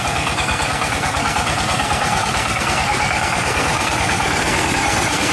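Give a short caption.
A small diesel engine runs steadily with a fast, even knocking beat as it drives a belt-driven centrifugal irrigation pump.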